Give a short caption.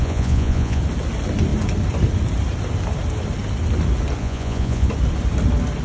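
Thunderstorm: steady rain falling with a low rumble of thunder.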